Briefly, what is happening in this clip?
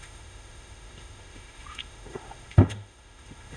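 Metal hand tools being handled.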